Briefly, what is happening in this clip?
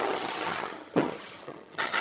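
Scissors slitting the packing tape on a cardboard shipping box: irregular scraping strokes along the seam, with a few sharp clicks and knocks from the blade and the cardboard.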